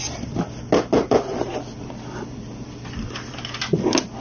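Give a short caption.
Fingernails tapping and clicking on shrink-wrapped cardboard toy boxes as they are handled. The taps come in quick bursts, with some plastic-wrap rustling between them.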